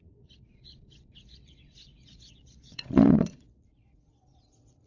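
Small birds chirping over and over in short high notes, then about three seconds in a loud bang as a propped-up plastic basin trap drops onto the concrete, catching the birds underneath. Faint chirps follow.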